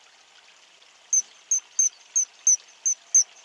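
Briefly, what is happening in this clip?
Common kingfisher calling.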